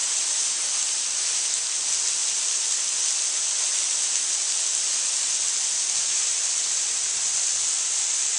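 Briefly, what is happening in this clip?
Waterfall pouring off a rock overhang and splashing onto rocks: a steady, even hiss of falling water.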